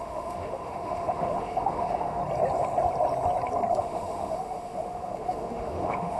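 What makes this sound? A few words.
scuba bubbles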